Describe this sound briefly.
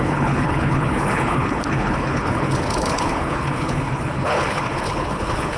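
Steady engine and road noise inside a car as it slows down.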